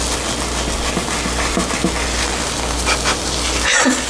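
Egg cooking in a rectangular egg-roll pan on a gas burner, a low steady sizzle, with a silicone spatula pushing and rolling the egg and two short scrapes about two seconds in. A short, loud vocal burst near the end.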